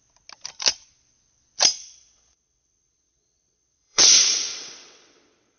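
Two sharp clicks about a second apart, then a single shot from an AR-style rifle chambered in 22 Nosler, about four seconds in, its report dying away over about a second.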